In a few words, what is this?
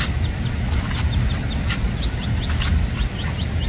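duckling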